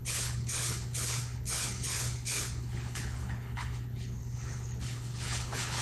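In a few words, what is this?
aerosol spray can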